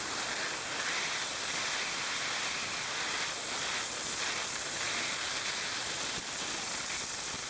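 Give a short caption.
Steady, loud rush of wind over the microphone of a motorcycle riding at speed, with road noise beneath it and no clear engine note.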